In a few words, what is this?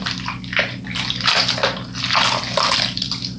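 water sloshing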